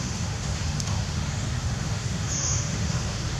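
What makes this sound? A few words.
ambience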